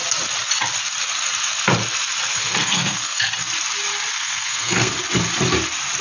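Small birds frying in sauce in a nonstick frying pan, sizzling steadily, with a few scrapes and knocks of chopsticks stirring them, about one and a half seconds in and again a little before the end.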